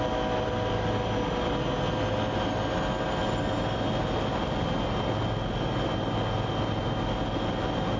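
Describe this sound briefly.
Helicopter turbine engine and rotor running steadily, heard inside the cabin, a high whine over a low, pulsing drone.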